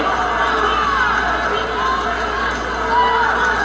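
Indistinct background voices, faint and scattered, over a low steady hum.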